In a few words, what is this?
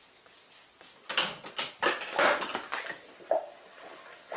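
sandpaper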